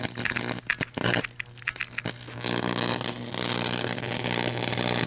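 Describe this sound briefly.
Electric arc in a homemade arc furnace, burning through molten rock salt: a loud buzz with a steady hum and a crackling hiss.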